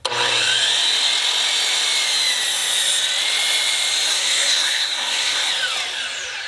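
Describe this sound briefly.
DeWalt 12-inch sliding compound miter saw, fitted with a new Diablo 44-tooth blade, starts up and runs at a steady high whine while the blade crosscuts a 2x10 board.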